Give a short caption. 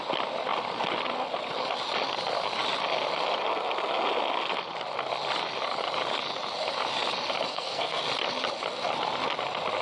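Battery-powered Plarail toy train running along plastic track, heard from on board: a steady rattling of its small motor, gears and plastic wheels, with frequent small clicks and knocks.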